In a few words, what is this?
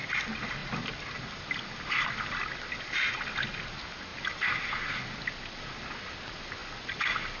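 kayak paddle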